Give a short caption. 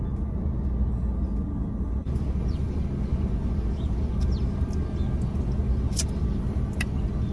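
Steady car-cabin rumble of engine and road noise.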